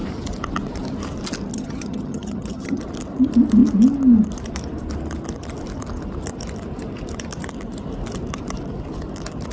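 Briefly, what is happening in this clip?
Sulphur-crested cockatoo cracking and chewing seed with its beak, a dense run of small crunches and clicks.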